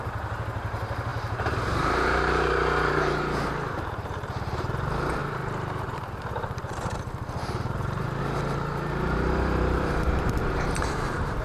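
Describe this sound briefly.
Yamaha Majesty maxi scooter engine idling with a steady low rumble.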